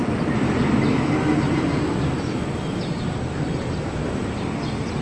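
Road traffic heard from a distance, most likely a bus passing on the road below: a steady engine hum and tyre noise that swells about a second in and then slowly fades.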